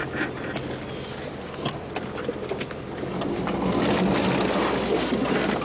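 Inside the cabin of a 1997 Land Rover Discovery moving over a rough forest trail: scattered knocks, clicks and creaks from the body and suspension over a faint low engine hum. About three and a half seconds in, branches scrape along the windshield and body, the loudest part.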